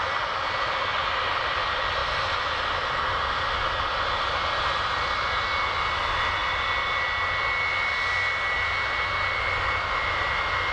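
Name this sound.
jet engine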